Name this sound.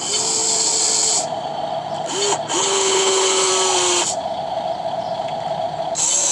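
RC excavator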